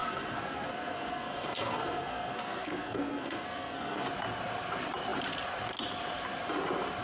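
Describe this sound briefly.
Rotary R.O.P.P. capping machine for wine bottles running.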